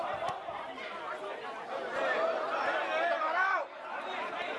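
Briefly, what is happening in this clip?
Several voices talking over one another, the unclear chatter of people at a football pitch.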